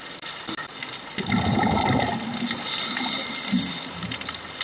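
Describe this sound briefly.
Scuba diver breathing through a regulator: a gurgling rush of exhaled bubbles alternating with a shorter hissing inhalation, about four slow breaths.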